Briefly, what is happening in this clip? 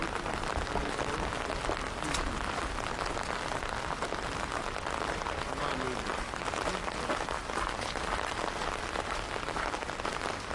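Steady rain falling: a dense, even patter of drops hitting hard surfaces close by.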